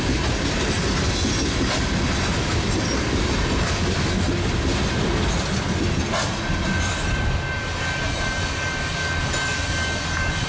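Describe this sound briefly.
Coal cars of a long freight train rolling past, a continuous steady rumble of steel wheels on rail with occasional clicks.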